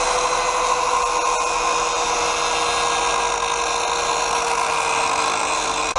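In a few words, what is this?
angle grinder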